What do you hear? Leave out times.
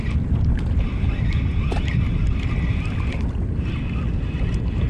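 Wind buffeting the microphone, with the whir of a spinning reel being cranked in stretches that stop and start.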